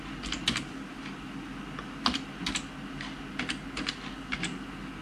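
Keys being typed on a computer keyboard: irregular, light clicks as a message is entered character by character.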